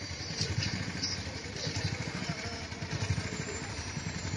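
Steady low rumble of motor engines in street traffic, with a rapid pulsing like a motorcycle engine running.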